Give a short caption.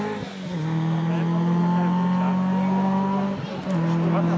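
Historic rally car's engine revving hard under full acceleration up a run of hairpins. Its pitch climbs and drops back again and again as it changes gear and lifts off for the bends.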